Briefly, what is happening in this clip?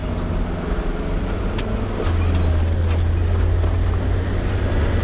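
Nissan Patrol 4WD driving along a rough dirt track: the engine runs steadily under a low hum while loose gear in the vehicle rattles and clicks over the bumps.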